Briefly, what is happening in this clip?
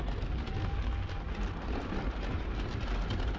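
Wind rushing over the action-camera microphone and tyre noise from an InMotion V12 electric unicycle riding along a trail, with a faint hub-motor whine that rises and falls with speed.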